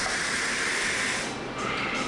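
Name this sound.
hiss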